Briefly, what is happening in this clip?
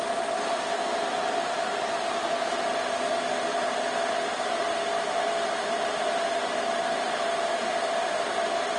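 Dell PowerEdge 2950 server running, its cooling fans giving a steady rushing noise with a constant mid-pitched hum.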